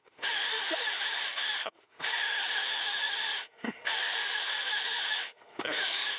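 STIHL MSA 300 battery chainsaw at full power, its chain cutting through logs with a steady high whine. It comes in short stretches broken by brief gaps about every two seconds.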